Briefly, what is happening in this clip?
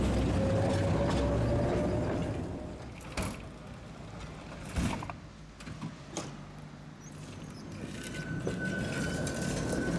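KTM-5 (71-605) tram passing close on worn, uneven track: wheels rumbling and knocking over the rails.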